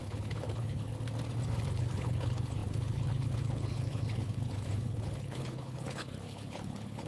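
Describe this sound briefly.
Motorbike engines running and revving on a dirt road, their pitch rising and falling, mixed with rough noise.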